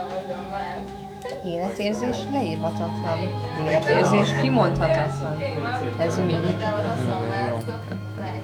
Budapest, Palotanegyed, Magyarország - Prága kávézó
Baross u., Hungary, 19 April